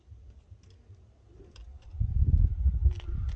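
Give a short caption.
Freewing Avanti S 80mm electric ducted-fan model jet flying.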